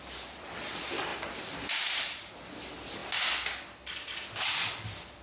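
Japanese swords cutting through the air in a paired iaido kata: three sharp swishes about a second and a half apart, each dying away over about half a second, with a few lighter ones between the second and third.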